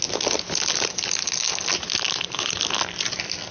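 Crunchy slime with foam beads being squeezed and worked by hand, giving a dense run of irregular crackles and pops.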